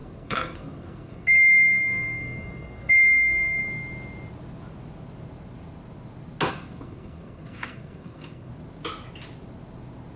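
Two beeps from an electric cooktop's touch controls, about a second and a half apart, each one high tone that fades away. A few seconds later a pan is set down on the glass top with a knock, followed by a few light clicks.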